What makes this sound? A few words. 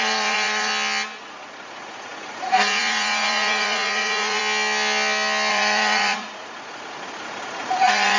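air horn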